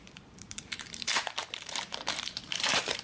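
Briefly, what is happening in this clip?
Foil trading-card pack wrapper (Panini NBA Hoops) crinkling and tearing as it is ripped open and crumpled in the hands.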